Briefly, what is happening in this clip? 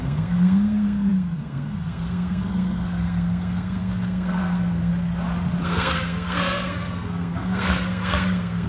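Lamborghini Aventador V12 supercar engines running slowly past, with pitch rising and falling as the throttle is blipped.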